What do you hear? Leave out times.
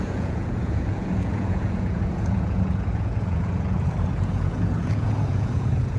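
A vehicle engine running with a steady low rumble.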